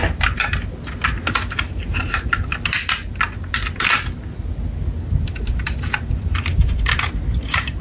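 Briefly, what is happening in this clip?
Diecast metal toy cars being handled: scattered small clicks and light clatter.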